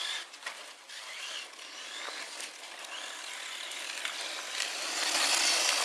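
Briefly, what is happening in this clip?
Himoto 1:10 short course RC truck driving on gravel: its motor whine and the crunch of its tyres rise and fall as it comes and goes.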